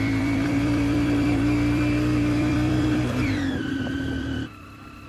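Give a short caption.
Motorcycle engine running steadily and loudly.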